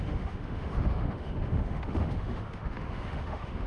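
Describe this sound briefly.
Wind buffeting the microphone in a loud, uneven rumble, over choppy lake water washing against the shore.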